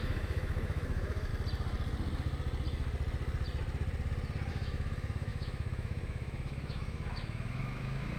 歷坵部落, 金峰鄉金崙林道 - In the streets of Aboriginal tribes
In the streets of Aboriginal tribes, Bird cry, traffic sound, Dog barking
Taitung County, Jinfeng Township, 金崙林道, 1 April 2018